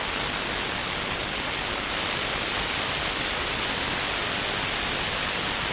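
Steady static hiss with no distinct events.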